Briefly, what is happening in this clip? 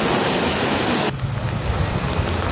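Heavy rain pouring down in a dense, steady hiss.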